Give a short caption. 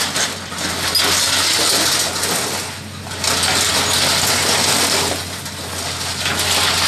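Scrap iron clattering and crashing in repeated bursts as an excavator's lifting magnet grabs it from a pile and drops it into a steel roll-off bin. Underneath, the excavator's engine runs with a steady low hum.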